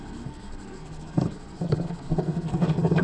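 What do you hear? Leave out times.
A thin plastic stirrer tapping and scraping against the sides of a small plastic Sea-Monkeys tank of water.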